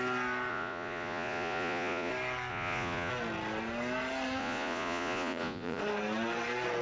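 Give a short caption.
Petrol engine and propeller of a large radio-controlled aerobatic plane running in flight. Its note drops and swells again several times as the plane works through its manoeuvres.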